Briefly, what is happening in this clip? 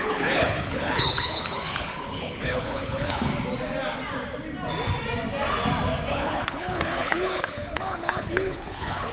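Basketball dribbled on a hardwood gym floor during play, among overlapping, indistinct voices of players and spectators in a large gym.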